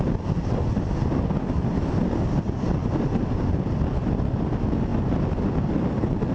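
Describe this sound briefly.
Steady wind rush on the microphone of a camera mounted outside a moving passenger train, over the train's low running and rolling noise on the rails.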